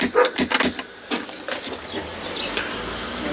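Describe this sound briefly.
Knocking at a front door.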